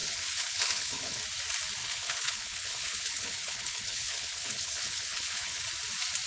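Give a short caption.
Sliced vegetables sizzling in a little canola oil in a nonstick frying pan over high heat, stirred and scraped with a spatula.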